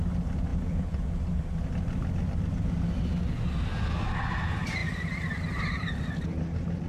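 Recorded car traffic sounds: engines running with a steady low rumble, and a tyre screech about four and a half seconds in.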